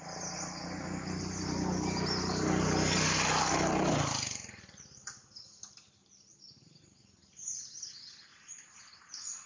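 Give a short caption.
Birds chirping high and continuously in the background.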